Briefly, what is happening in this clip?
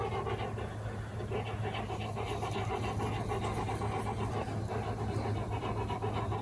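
A Cane Corso panting faintly and steadily.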